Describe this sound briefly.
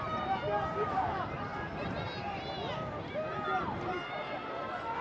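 Several voices shouting encouragement from the sidelines at runners during a 300-meter hurdles race, overlapping one another so that no words stand out.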